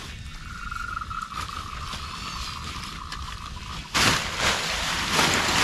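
A steady high trill in the background, then about four seconds in a sudden loud rustling and flapping of tent fabric being pulled out of its bag and shaken open.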